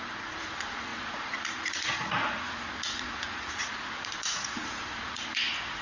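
Plastic power-bank casing and its cells being handled: a scatter of sharp clicks and taps, the loudest about two seconds in, over a steady hiss and low hum.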